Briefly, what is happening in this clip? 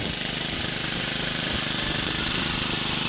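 Honda GX120 single-cylinder four-stroke engine of a walk-behind rice transplanter running steadily under load as the machine works through a flooded paddy.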